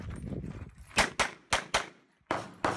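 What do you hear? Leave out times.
Rapid handgun fire during a USPSA Production stage run: sharp pistol shots in fast strings, mostly pairs, broken by short pauses while the shooter moves.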